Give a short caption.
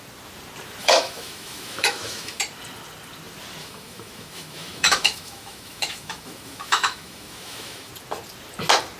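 Cutlery clinking and tapping on plates: scattered short clicks.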